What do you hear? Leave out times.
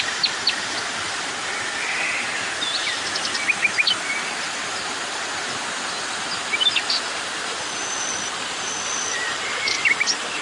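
Steady rushing of flowing stream water, with short bird chirps breaking in as several brief clusters.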